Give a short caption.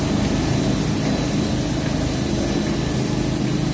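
Maxis automatic carpet washing machine running, its motors giving a steady, unbroken low hum.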